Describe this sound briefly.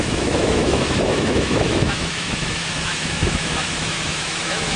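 Open-top double-decker tour bus under way: engine and road rumble mixed with wind on the microphone, rising and falling in loudness.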